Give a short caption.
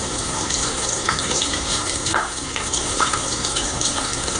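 Eggs frying in a square cast-iron skillet.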